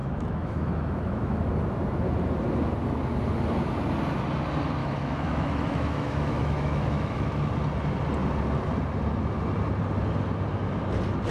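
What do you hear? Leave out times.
Scania K400 double-decker coach's six-cylinder diesel engine running as the bus moves off.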